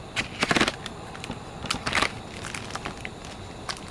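Knife cutting through the plastic film on a food tray and the plastic packaging crinkling as it is opened, in a few short crackly bursts, the loudest about a second in.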